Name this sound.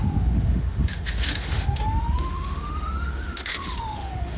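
siren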